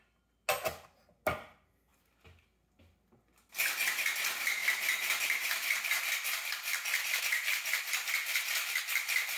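A stainless steel Parisian cocktail shaker loaded with ice and an espresso martini mix: a few sharp clinks as it is handled and capped, then, from about three and a half seconds in, a loud, fast, steady ice rattle as it is shaken hard for about seven seconds, chilling the drink and frothing the coffee. The rattle cuts off near the end.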